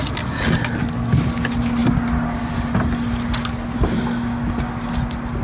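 Light clicks and taps from a flexible plastic strip cut from a coolant jug, being handled and fitted along the wooden frame of a sign, over a steady low hum.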